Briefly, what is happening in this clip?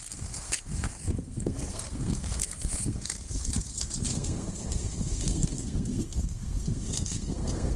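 Wind rumbling on a phone's microphone, a heavy steady buffeting, with scattered brushing and rustling sounds over it.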